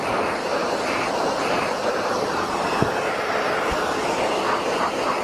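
Shop vacuum running steadily, its hose nozzle sucking dust off wooden deck-core pieces, the suction sound wavering as the nozzle moves over the wood.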